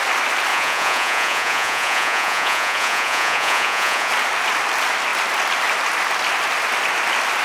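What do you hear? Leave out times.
Large audience applauding in a hall, one long, steady spell of clapping that does not let up.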